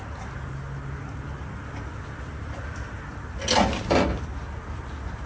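Two sharp knocks close together about three and a half seconds in, and a faint click near the start, over a low steady hum: hand tools working against metal while prying push-on retainers off exhaust mounts.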